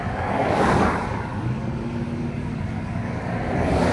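Two vehicles pass close by with a rising and falling whoosh, one about a second in and one near the end, over the steady low road rumble of the car being ridden in.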